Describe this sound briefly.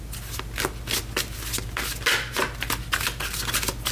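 A deck of tarot cards being shuffled by hand.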